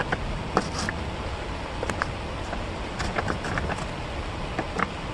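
Small wooden jigsaw puzzle pieces clicking against each other and the board as they are handled and fitted, in scattered irregular light clicks, the sharpest one near the end.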